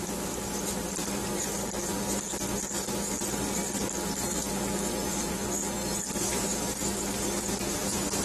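A cat chewing a lettuce leaf: faint, irregular crisp crunches and clicks, coming in small clusters.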